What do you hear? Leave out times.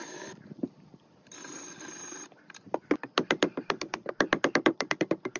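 Bursts of rapid clicks and light knocks from metal parts and hand tools being handled, coming in clusters with short pauses between them.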